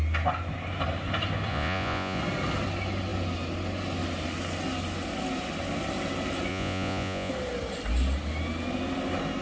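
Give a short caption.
Heavy diesel engine of construction machinery running with a deep rumble and rising and falling revs, with a few sharp knocks.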